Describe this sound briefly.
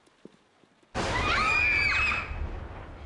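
A faint steady hiss.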